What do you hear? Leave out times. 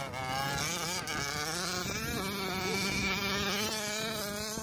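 An HPI Baja 1/5-scale RC buggy's 26cc two-stroke petrol engine running at high revs, its pitch wavering with the throttle.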